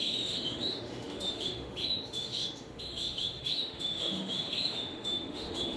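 Several Timbrado Español canaries chirping: a dense run of short, high chirps, many overlapping, with no pause.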